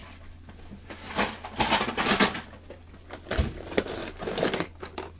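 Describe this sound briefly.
Toy cars rattling and clattering inside a clear plastic storage bin as it is tipped and rummaged through, in irregular bursts of clicks.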